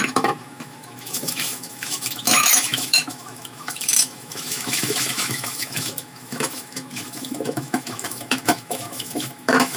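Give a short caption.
Metal kitchen tongs clicking and clinking against a nonstick pan and a plate as meatballs are lifted out of their sauce, with a few louder knocks and wet sounds of the sauce in between.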